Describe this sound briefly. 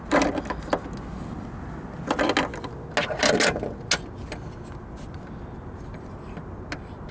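Scattered metallic clinks and rattles of a plier wrench and a metal quick-disconnect water fitting being tightened and handled, in short irregular bursts over a low steady background.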